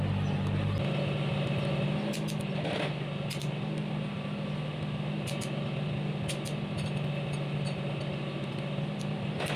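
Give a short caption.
A steady mechanical hum from a running machine.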